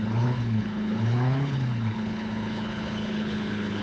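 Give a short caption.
Off-road 4x4's engine revved up and down again and again.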